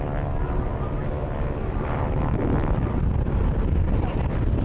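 Piston-engine propeller aircraft droning overhead in a steady, loud pass, with wind rumbling on the microphone.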